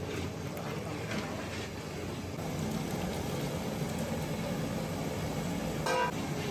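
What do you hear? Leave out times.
Biryani masala of tomatoes and spices sizzling in a large aluminium degh while a long-handled ladle stirs it. A few short metal knocks of the ladle on the pot.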